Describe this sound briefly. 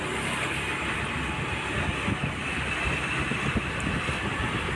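Road traffic heard while riding along a busy city street: a steady low rumble of engines and rushing air.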